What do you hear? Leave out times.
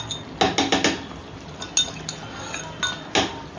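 A spoon scraping fresh cream out of a porcelain bowl, knocking against the bowl with several sharp clinks.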